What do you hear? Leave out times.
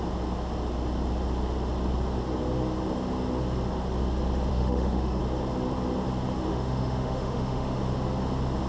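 Cessna 172's piston engine and propeller running steadily in flight, over a heavy low wind rumble on the microphone.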